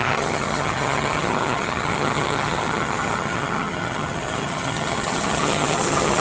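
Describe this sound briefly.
Highway traffic with an intercity coach passing: steady tyre and engine noise with a faint, slowly falling whine.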